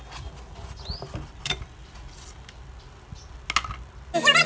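Occasional light clicks and taps from hand work on a diesel engine's crank pulley, drive belt and alternator, over a steady low rumble. Near the end it cuts abruptly to a louder, wavering pitched sound.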